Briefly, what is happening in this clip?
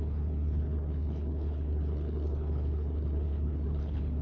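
Cabover Peterbilt 362 semi truck's diesel engine droning steadily at highway cruise, heard from the truck, with road noise under it.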